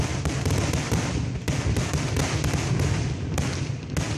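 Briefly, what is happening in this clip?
Aerial fireworks bursting in rapid succession: a dense, continuous run of sharp bangs and crackles from white crackling stars.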